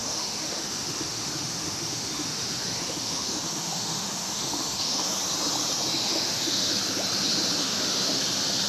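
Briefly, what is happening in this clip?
Steady high-pitched insect chorus, an unbroken shrill hiss with no breaks, over faint outdoor background noise.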